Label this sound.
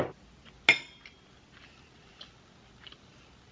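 cutlery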